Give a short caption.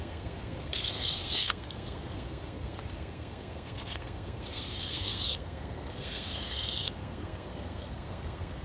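Knife edge being drawn across 800-grit sandpaper in single strokes.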